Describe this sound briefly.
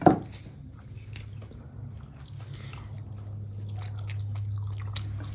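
Close-up chewing and biting of steamed chicken momos, with many small mouth clicks and smacks over a steady low hum.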